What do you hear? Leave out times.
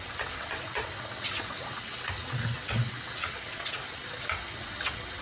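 Cold water from a kitchen faucet running into a stainless steel pot of cooked rice vermicelli, with chopsticks clicking against the pot as the noodles are stirred and rinsed until the water runs clear.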